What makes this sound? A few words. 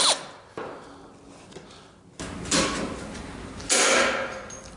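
cordless drill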